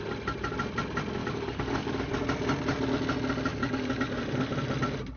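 The two-stroke twin of a freshly rebuilt 1987 Kawasaki X2 jet ski idles out of the water with no cooling hose, then stops about five seconds in.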